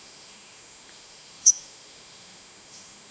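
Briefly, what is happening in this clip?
Male olive-backed sunbird singing in a cage.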